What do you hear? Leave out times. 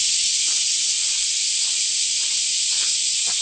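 A loud, steady, high hiss that does not change at all, over faint footsteps of someone walking.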